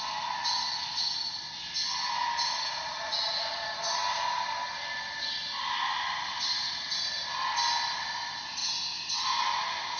Stephen and Peter Sachs Museum, St. Louis, Missouri, USA - Welcome Home Habitat
"Welcome Home Habitat" sound installation by Kevin Harris. Part of the Botanical Resonance: Plants and Sounds in the Garden exhibition in the Henry Shaw Museum (renamed the Stephen and Peter Sachs Museum after its restoration) at the Missouri Botanical Gardens.
Missouri, United States, 6 August 2022, ~14:00